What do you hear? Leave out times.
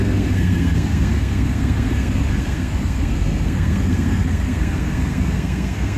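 Freight train of loaded tank cars rumbling away on the rails.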